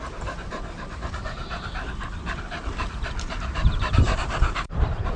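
Dogs panting close by, quick rhythmic breaths, with a few low thumps about three and a half seconds in.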